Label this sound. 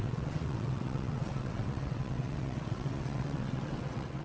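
background rumble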